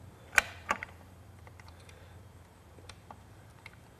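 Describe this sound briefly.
Light clicks and taps of a plastic belt guard being fitted onto a Sailrite LSZ-1 sewing machine and its screws put back in.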